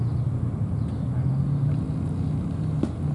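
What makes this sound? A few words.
ambient noise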